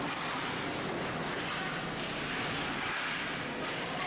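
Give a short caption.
Steady crowd and rink din from a hockey game.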